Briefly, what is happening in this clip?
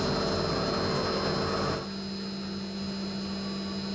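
CNC underfloor wheel lathe running while it turns (re-profiles) a locomotive's wheels: a steady machine hum with several held tones.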